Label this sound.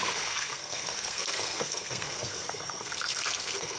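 kayak paddle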